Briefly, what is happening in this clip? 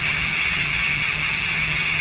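Cessna 182's piston engine and propeller droning steadily in flight, heard from inside or on the aircraft as a loud, unchanging noise.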